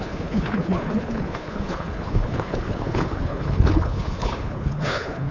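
Footsteps crunching on a gravel path, irregular sharp steps a few a second, with faint voices of people talking in the background.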